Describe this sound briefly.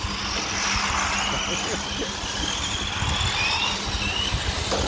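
Electric 1/10 scale Tamiya TT-01/TT-02 RC cars running on tarmac, their motors whining up and down in pitch as they accelerate and slow through the corners.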